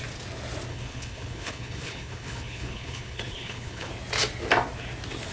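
Soft rustling and handling of a cardstock folio and its paper pages as a needle and cording are worked through them for a pamphlet stitch. Two brief, louder brushing sounds come about four seconds in, over a steady low hum.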